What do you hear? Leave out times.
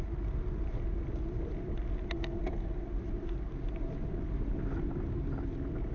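Wind noise on the microphone of a moving camera: a steady, loud rush, with a few faint clicks now and then.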